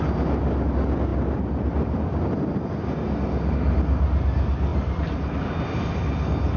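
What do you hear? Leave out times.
Heavy wind noise buffeting the microphone over the low rumble of a freight train of tank cars and flatcars rolling slowly past.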